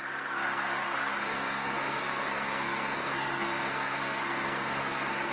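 Yamaha 25 hp four-stroke outboard motor running steadily at cruising speed, with a steady rush of water and wind as the inflatable boat speeds along. It fades in over the first second.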